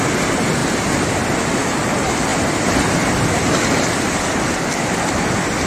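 Swollen, muddy floodwater of a river surging and breaking in turbulent waves along the bank: a steady rush of water.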